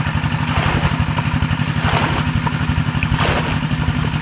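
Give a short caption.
Bucket bailing water out of a muddy pond.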